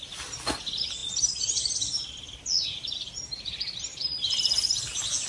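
Small songbirds singing faintly: short high twittering phrases and chirps, with a quick falling whistle about two and a half seconds in.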